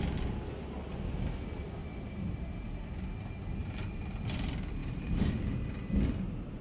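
Hong Kong double-decker electric tram running along its street track, heard from the upper deck: a steady low rumble with a faint high whine, and a few short knocks in the second half.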